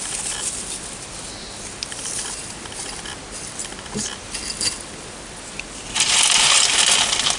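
Sphagnum moss rustling and crackling as gloved hands pull it apart, loudest in a dense spell about six seconds in.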